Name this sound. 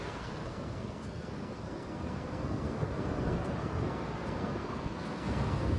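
wind and waves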